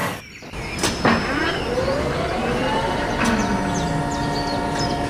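Dubbed motor whine of a toy crane's winch: it rises in pitch over about two seconds, then holds steady. A sharp click comes about a second in and a short burst near the end.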